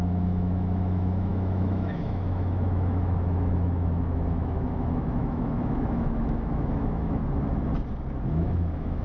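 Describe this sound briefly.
Cabin sound of a 1992 Autozam AZ1's small turbocharged three-cylinder engine at highway speed, with road and tyre noise.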